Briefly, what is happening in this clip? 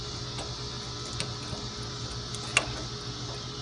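A few sharp metallic clicks and ticks as red-handled pliers press and work a rolled wire mesh into a brick weep hole, over a steady low hum.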